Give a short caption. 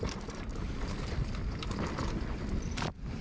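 Wind buffeting the microphone of a camera riding along on a mountain bike on a dirt trail, with a steady low rumble. Frequent sharp knocks and rattles come through it as the bike goes over rough ground.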